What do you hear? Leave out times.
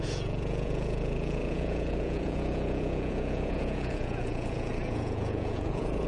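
A SYM Maxsym 400 scooter's single-cylinder engine running at road speed under steady wind noise on the microphone.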